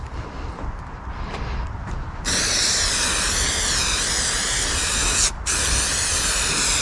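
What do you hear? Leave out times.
Spray adhesive hissing out in quick short bursts.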